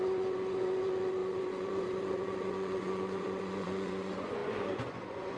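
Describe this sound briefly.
Hand-held immersion blender running steadily while it purées soaked mustard seeds with white wine and vinegar into mustard.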